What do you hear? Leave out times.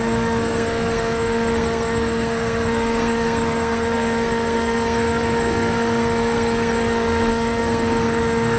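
Model plane's electric motor and propeller running in flight, picked up by the tiny built-in microphone of a keychain camera on the wing: a steady buzzing whine over rushing wind noise. The whine shifts slightly in pitch a few times as the motor speed changes.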